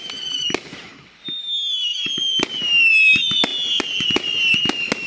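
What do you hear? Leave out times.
Fireworks going off in a rapid string of sharp bangs and crackles. Whistling fireworks sound over them, each pitch gliding slowly down.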